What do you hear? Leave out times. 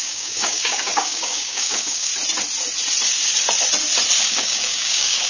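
Sliced onions sizzling in hot oil in a pan while a wooden spatula stirs them, with a steady hiss and light taps of the spatula against the pan.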